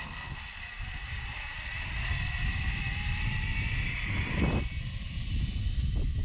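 Zipline trolley's pulley wheels running along the steel cable, a whirring whine that rises slowly in pitch and grows louder, with heavy wind rumble on the microphone.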